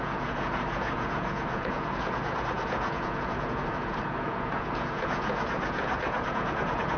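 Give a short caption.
Cloth rubbing back and forth on a veg-tan leather belt strap, working in saddle butter conditioner.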